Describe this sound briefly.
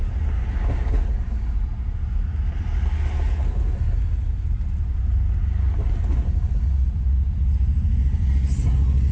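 Highway traffic passing close by: cars, trucks and motorcycles going past one after another over a steady low rumble.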